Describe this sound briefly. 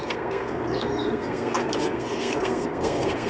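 Glossy paper catalogue pages being turned and smoothed flat by hand: rustling and rubbing of paper with light clicks and taps.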